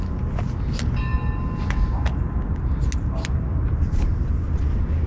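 Wind rumbling on the microphone, with scattered light clicks and taps. About a second in, a brief steady high tone sounds for under a second.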